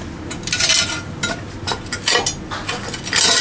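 A few short, sharp clinks and knocks of hard objects being handled, about four scattered hits with the loudest near the end.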